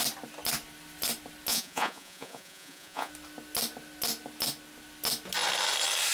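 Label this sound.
table saw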